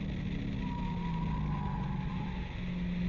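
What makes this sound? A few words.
car engine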